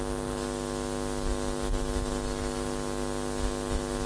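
Steady electrical mains hum from the microphone and sound system, an unchanging chord of even tones, with a few faint low knocks.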